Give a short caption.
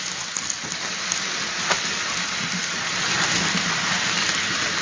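Model of the 4449 Daylight steam locomotive and its passenger cars running on layout track.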